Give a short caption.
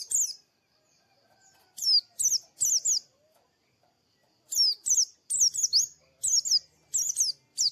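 White-eye (pleci) singing: clusters of quick, very high chirping notes, phrase after phrase with short pauses between.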